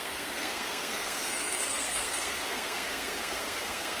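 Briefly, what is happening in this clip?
Steady rush of flowing stream water.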